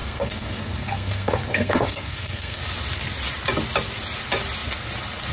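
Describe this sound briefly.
Garlic, onion and ginger sizzling in olive oil in a stainless steel pan, stirred with a wooden spatula that knocks and scrapes against the pan at irregular moments. The sizzle grows slightly quieter over the stretch.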